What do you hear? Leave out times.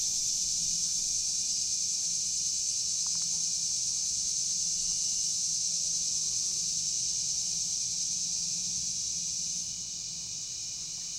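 Insect chorus of crickets and other night-singing insects in the woods.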